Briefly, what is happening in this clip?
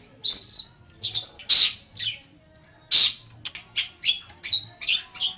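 Long-tailed shrike (cendet) singing: a fast, near-continuous stream of short high notes and quick trills, broken by brief pauses between phrases.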